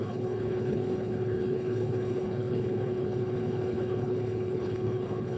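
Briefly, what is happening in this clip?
Motor grader's diesel engine running, heard from inside the cab, with a steady whine over the engine note.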